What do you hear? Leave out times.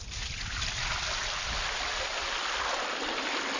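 Water pouring in two heavy streams into a large metal cooking pot, splashing steadily.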